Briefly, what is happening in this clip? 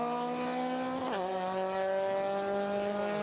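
Drag-racing car engines accelerating flat out through the gears: each run's pitch climbs steadily.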